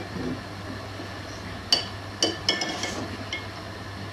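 A few faint clinks of an egg and fingers knocking against a glass jar of water as the egg is lowered in, about two to three seconds in, otherwise near silence.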